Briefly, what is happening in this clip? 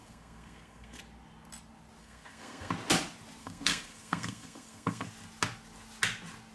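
Sharp plastic clicks and snaps, about a dozen at irregular intervals, as a plastic guitar pick is worked into the seam of a Xiaomi Redmi 6A's back cover and prises its clips loose.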